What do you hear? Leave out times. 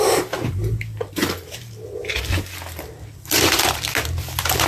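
Footsteps and brushing through dense forest undergrowth.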